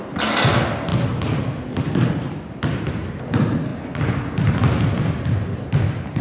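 Basketball bouncing repeatedly on a hardwood gym floor as it is dribbled before a free throw.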